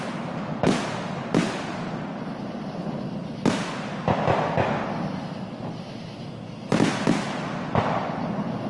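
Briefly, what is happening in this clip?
Aerial fireworks shells bursting overhead in quick, uneven succession.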